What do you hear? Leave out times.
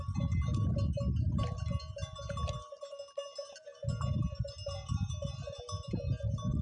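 Wind buffeting the phone's microphone in irregular low gusts.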